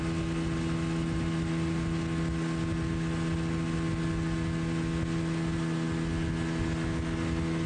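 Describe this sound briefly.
Motorboat engine running steadily while under way, a constant drone over a low rush of wind and water.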